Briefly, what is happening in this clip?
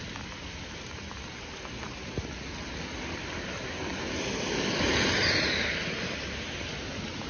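Steady rain falling on a city street and pavement.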